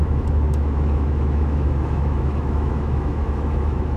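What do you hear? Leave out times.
Tuned Seat Leon FR cruising steadily at motorway speed, heard from inside the cabin: an even, low engine drone with tyre and road noise, with no revving or pops.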